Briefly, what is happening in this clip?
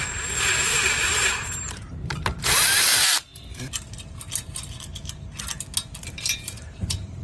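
Hand tools on metal bike parts.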